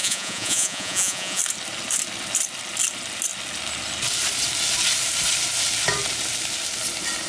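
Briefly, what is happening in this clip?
Mushrooms sizzling as they sauté in butter in a pot, with a wooden spatula stirring and scraping across the pot bottom.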